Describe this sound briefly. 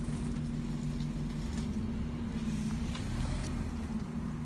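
Scania N270UD double-decker bus's five-cylinder diesel engine running under way, heard from inside the bus with low road rumble.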